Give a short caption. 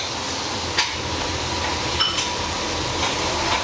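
Steel eel skewers clinking and knocking against a stainless-steel charcoal grill, eight or nine sharp metallic clinks at irregular intervals, some with a short ring, over a steady background hiss.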